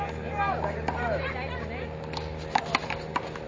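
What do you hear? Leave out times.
Sharp slaps of a rubber handball struck by an open hand and hitting the wall and court during a rally.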